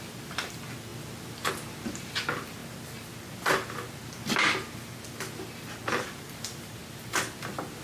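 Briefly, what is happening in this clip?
Irregular crinkles, clicks and taps of a disposable aluminium foil tray being handled as veal cutlets are turned by hand in beaten egg, in scattered clusters with short quiet gaps.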